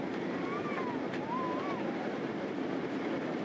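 Steady rumble of engines and rushing air inside the cabin of a Boeing 767-300 on final approach with flaps fully extended, moments before touchdown.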